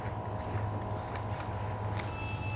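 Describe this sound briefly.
Metal ice-cream scoop scraping across a box of firm Italian ice, with scattered small clicks and scrapes, over a steady low machine hum.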